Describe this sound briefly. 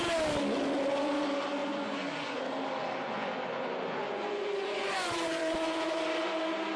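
Historic touring race cars passing at full speed one after another, about half a dozen of them. Each engine note drops sharply in pitch as the car goes by.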